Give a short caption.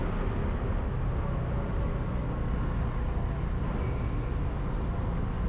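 Steady low rumble of a motor vehicle driving, with even road noise and no breaks.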